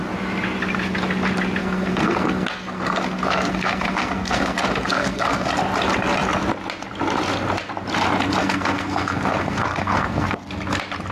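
Water poured from a plastic bottle splashing onto watermelon seedlings and the soil in their cups inside a plastic tray, a dense irregular crackle of drops and splashes. A steady low hum runs underneath for the first half.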